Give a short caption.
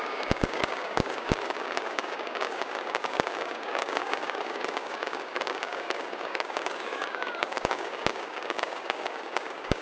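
Fireworks display: a dense, continuous crackle of many small reports, broken by frequent sharp bangs, with a few short whistling glides.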